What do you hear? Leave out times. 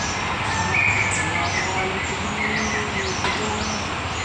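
Outdoor bird and insect ambience.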